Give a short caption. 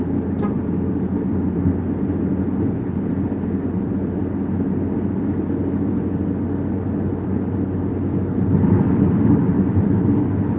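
Steady road and engine noise heard inside a car cruising on a highway.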